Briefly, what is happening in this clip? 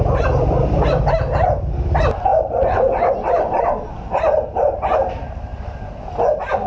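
A dog barking again and again.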